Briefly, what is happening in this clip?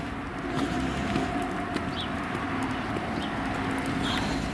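Outdoor street sound while walking on an asphalt road.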